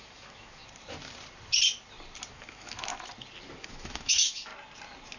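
Budgerigar giving two short, sharp high chirps about two and a half seconds apart, with faint clicks between them.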